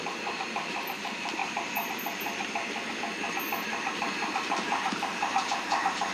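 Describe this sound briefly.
Steam locomotive sounds.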